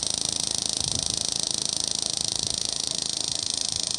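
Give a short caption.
Steady high-pitched electric buzz from a 1500 W electric shock-fishing inverter, its output leads arcing.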